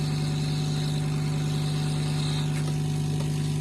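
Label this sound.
hot air blower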